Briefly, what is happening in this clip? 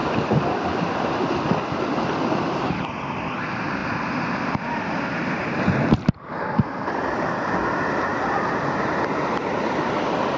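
Rushing, churning water in a Klarer Crazy River wild-water slide, sloshing and splashing close around the rider.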